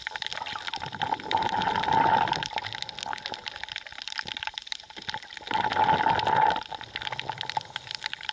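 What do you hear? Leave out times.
Underwater water noise picked up by a camera housing just below the surface.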